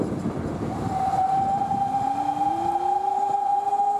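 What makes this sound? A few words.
steam whistle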